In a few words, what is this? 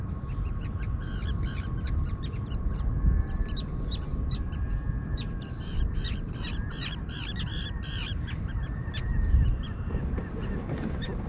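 birds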